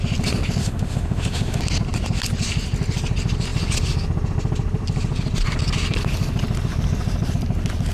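Farm buggy's engine running steadily as it drives, with scattered clicks and rattles and a single thump about five and a half seconds in.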